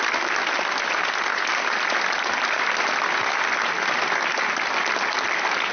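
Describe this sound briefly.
Large audience applauding.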